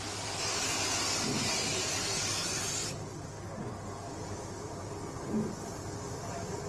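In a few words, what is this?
steam locomotive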